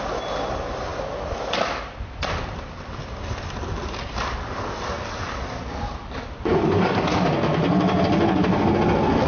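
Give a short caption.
Skateboard wheels rolling over pavement and concrete, broken by a series of sharp cracks and clacks from boards being popped, landing and clattering down.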